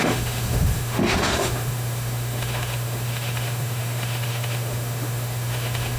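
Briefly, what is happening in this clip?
Steady low electrical hum.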